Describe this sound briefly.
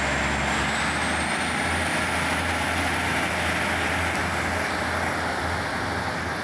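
Class 156 Sprinter diesel multiple unit pulling away.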